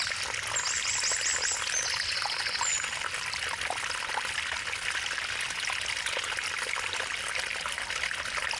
Beselich Niedertiefenbach, Ton - little creek 50m from source
little creek 50m from the source. this creek runs dry in summertime since it depends on the water level of the pond.
Germany, 3 June, ~07:00